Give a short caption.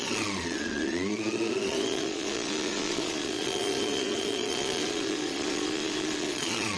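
Yamaha R6 inline-four engine idling.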